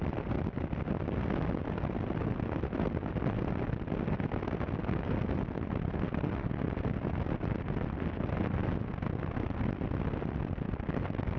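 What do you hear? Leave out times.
Wind buffeting the action camera's microphone at riding speed, a steady rough rush over the Honda Africa Twin CRF1000L's parallel-twin engine running at cruise.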